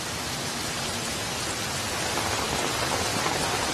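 Steady rain falling, faint and even, with a few light drop ticks, growing slightly louder over the few seconds.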